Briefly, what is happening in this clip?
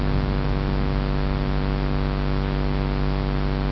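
Steady electrical hum made of a stack of even tones over a light hiss.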